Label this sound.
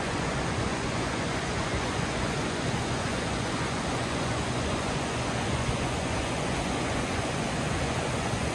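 creek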